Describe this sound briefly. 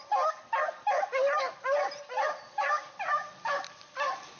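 Beagles baying on a rabbit's trail.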